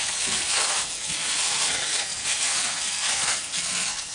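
A hand in a thin plastic glove tossing and squeezing shredded food in a large ceramic bowl: a run of soft rustling, crinkling strokes, about one every half second to a second.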